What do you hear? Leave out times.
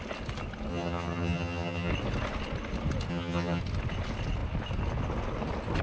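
Mountain bike riding over a dirt singletrack: tyres rolling on dirt and stones and the bike rattling over bumps, with wind rumbling on the handlebar-mounted microphone.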